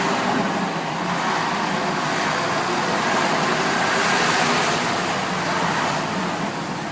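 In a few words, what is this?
traffic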